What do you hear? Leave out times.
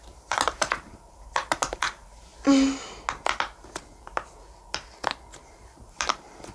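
Silicone pop-it fidget toy being worked by hand.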